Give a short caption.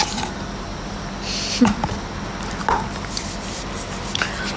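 Close-miked eating sounds: chewing and small scattered clicks and taps.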